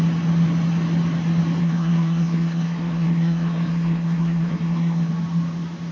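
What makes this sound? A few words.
motor hum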